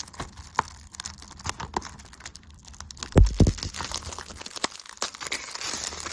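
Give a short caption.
Clear plastic shrink wrap being picked at, torn and peeled off a plastic Blu-ray case.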